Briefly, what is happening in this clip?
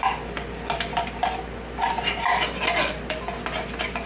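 A spatula scraping thick condensed soup out of a metal can, with scattered clinks and knocks of the can and spatula against a large stainless steel mixing bowl.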